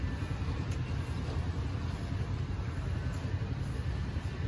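Steady low rumble of vehicle engines and street traffic along a road under construction.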